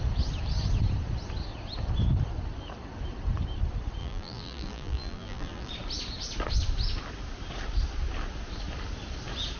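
Birds chirping, many short high calls repeated throughout, over an uneven low rumble of wind on the microphone.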